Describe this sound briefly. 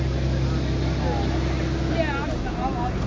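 A steady low engine hum runs under indistinct background voices of people talking.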